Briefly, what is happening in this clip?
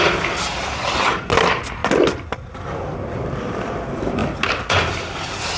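Skateboard on a metal handrail and concrete: a string of sharp board clacks and impacts with scraping and rolling noise between.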